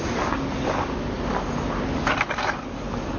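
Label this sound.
air blow gun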